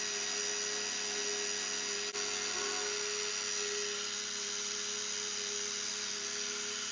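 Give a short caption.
Benchtop milling machine running steadily with a small 3 mm end mill cutting a groove in a metal plate, the cutter taking about 3 mm per pass.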